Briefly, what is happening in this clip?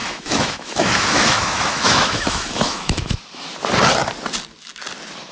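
Irregular crunching and scraping of boots on snow-dusted ice.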